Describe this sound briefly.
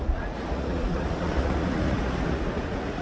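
Surf washing onto a sand beach, with wind buffeting the microphone.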